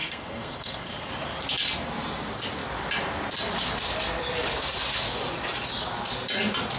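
Metal spatula clinking and scraping against a wok and a metal strainer as fried bread slices are lifted out of hot oil, several sharp clicks scattered through, over a light sizzle of the frying oil.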